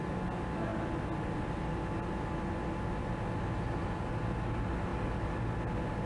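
Steady low rumbling background noise with a faint constant whine above it, unbroken throughout.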